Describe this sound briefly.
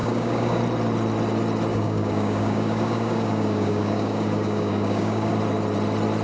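Valtra 8400 tractor's diesel engine running steadily under load, driving a precision forage chopper, its pitch wavering slightly, heard close to the upright exhaust stack, with a steady high whine over it.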